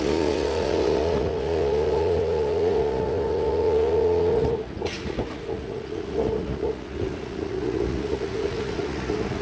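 Tuk-tuk engine running at steady revs with road rumble. Its even note cuts off sharply about halfway through, leaving a rougher rumble of engine and traffic.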